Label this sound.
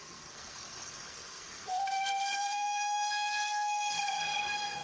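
steam whistle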